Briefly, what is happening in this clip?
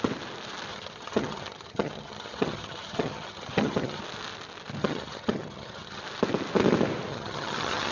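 Firework display: a rapid run of aerial shell bursts over a steady crackle of glittering stars.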